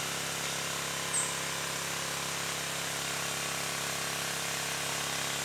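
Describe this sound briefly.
A steady hum of several low tones over an even hiss, unchanging throughout, with a few faint high chirps.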